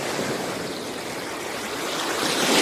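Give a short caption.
Sea waves washing onto a beach.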